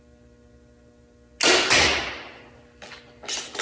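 Compound bow fired with a Nock On Silverback back-tension release: a sharp shot about one and a half seconds in, with a second thud a third of a second later and a short ringing decay. A few light clicks and rustles of handling follow near the end.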